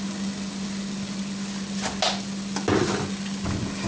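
A few brief kitchen taps and knocks, as a utensil or pepper container is handled over a pot of mashed potatoes, about two and three seconds in, over a steady low hum.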